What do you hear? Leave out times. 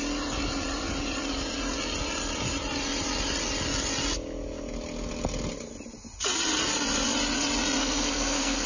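Cork-coating spray rig running: a spray gun hissing over a steady motor hum, in four long bursts with brief breaks between.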